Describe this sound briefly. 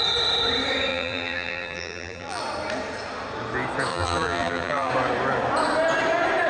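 Basketball bouncing on a hardwood gym floor during live play, with players calling out over it, all echoing in a large gym.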